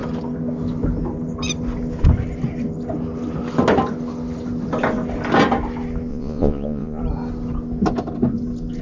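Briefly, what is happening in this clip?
A steady low hum with a few even tones, under scattered knocks and clicks.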